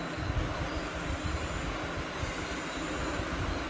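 Steady low rumbling background noise with an uneven churn at the bottom end, loud enough to fill the pause.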